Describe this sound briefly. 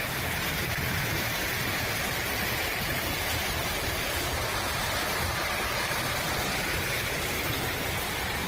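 A river flowing: a steady, even rush of water.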